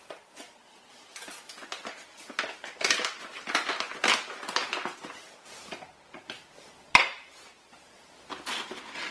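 Crinkling and rustling of a bag of coffee beans being handled and opened, with one sharp plastic click about six and a half seconds in as the blade grinder's lid is pulled off.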